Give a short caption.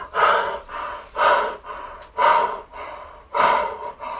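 A man panting hard from exertion after a set of push-ups.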